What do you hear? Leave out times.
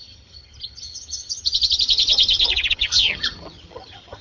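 A bird singing two runs of rapid, high chirped notes, each falling in pitch.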